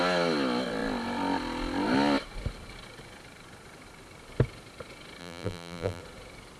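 Enduro motorcycle engine running with its revs wavering up and down, then cutting out suddenly a little under two and a half seconds in. Afterwards a few short knocks or clicks.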